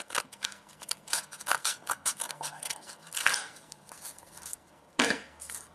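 Scissors snipping through a cardboard toilet-paper tube: a quick run of short cuts, about three or four a second.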